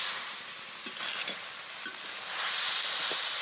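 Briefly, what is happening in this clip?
Chopped water spinach (kalmi shak) sizzling as it is stir-fried in a metal kadai, with a metal spatula repeatedly scraping and clicking against the pan.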